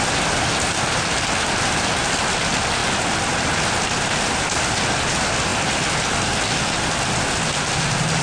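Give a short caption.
Steady rain falling on an iron roof and wet ground, an even continuous patter.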